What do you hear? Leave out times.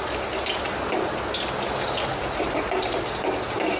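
Crushed garlic cloves sizzling in hot oil in a nonstick kadai, with steady hiss and small crackles as the tempering starts.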